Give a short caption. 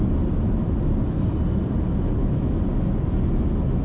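Steady road and engine noise inside a car cruising on an interstate highway: an even low rumble that keeps the same level throughout.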